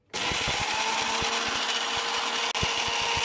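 Electric mixer grinder with a stainless steel jar switching on about half a second in and grinding roasted whole spices into powder: a loud, steady motor whirr with the spice pieces rattling against the jar. It breaks off for an instant near the end, then runs on.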